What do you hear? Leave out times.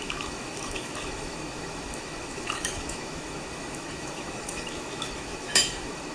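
Orange Tang drink poured from a jug over ice cubes into tall glasses, liquid splashing and trickling.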